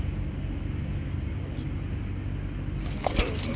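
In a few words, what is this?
fish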